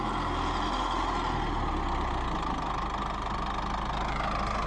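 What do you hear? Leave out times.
Tractor engine running steadily while sowing rapeseed.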